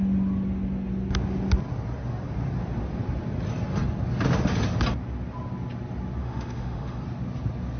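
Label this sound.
refrigeration fan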